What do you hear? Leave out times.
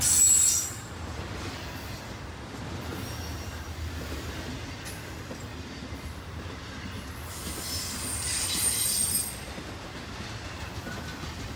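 Train rolling past, its rail cars giving a steady rumble and clatter.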